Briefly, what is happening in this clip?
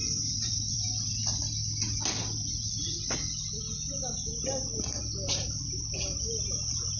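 Dry-dock shipyard ambience: a steady high hiss over a low hum, with scattered sharp knocks.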